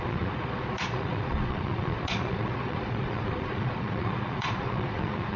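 A plastic rocker switch on a wall switchboard clicking three times, sharp single clicks over a steady low hum.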